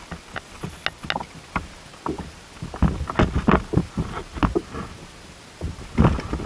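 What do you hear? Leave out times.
Fishing rod and reel on a kayak while a fish is fought and landed.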